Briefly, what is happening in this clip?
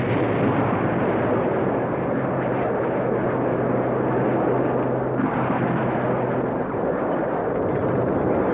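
Military helicopter and tracked armoured vehicle noise: a loud, continuous rumble with a steady low hum that changes abruptly several times.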